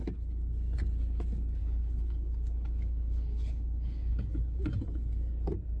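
Car engine idling, a steady low hum heard inside the cabin, with rustling and clicks as a seatbelt is pulled across and buckled, the latch clicking about five and a half seconds in.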